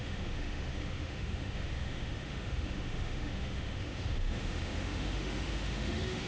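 2014 Cadillac CTS 2.0-litre turbocharged four-cylinder engine running at idle, heard from inside the cabin, with a brief louder moment about halfway through. Engine speed starts to rise near the end.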